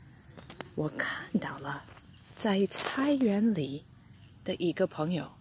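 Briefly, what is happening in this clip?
A person speaking slowly in short phrases with pauses, over a continuous high-pitched insect trill, as of crickets.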